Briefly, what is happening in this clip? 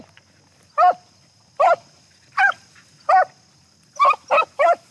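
Beagles giving tongue while trailing a rabbit: quick runs of short, ringing barks.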